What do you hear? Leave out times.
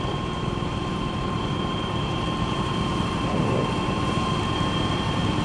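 Rotary snow blower truck running and throwing snow.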